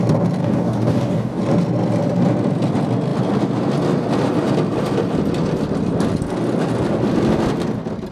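Wind buffeting the microphone as a steady rushing noise, easing off near the end, when a few faint knocks come through.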